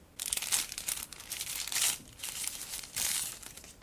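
Plastic packaging crinkling and rustling as it is handled, in irregular bursts that start about half a second in.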